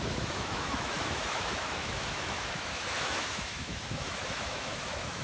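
Ocean surf breaking and washing up the shore, a steady rush that swells near the middle, with wind buffeting the microphone.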